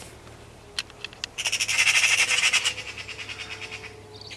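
Eurasian magpies chattering: a harsh, fast rattle lasting over a second, starting about one and a half seconds in, and another rattle beginning near the end, with a few faint clicks before the first.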